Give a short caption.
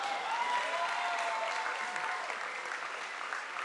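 Audience applauding.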